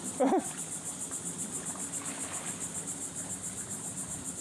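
High, steady insect chorus, pulsing fast and evenly, typical of crickets or similar insects in the mangroves. A short, loud vocal exclamation breaks in less than half a second in.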